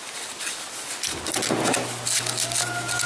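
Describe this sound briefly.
Plastic parts of a Canon EF 50mm f/1.8 II lens being handled and worked into place by hand: a faint, irregular run of many small clicks and ticks.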